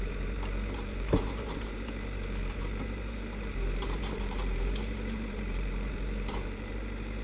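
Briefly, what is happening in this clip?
Diesel engine of a Caterpillar 424B backhoe loader running steadily while the backhoe arm digs out bamboo roots. Three sharp knocks stand out.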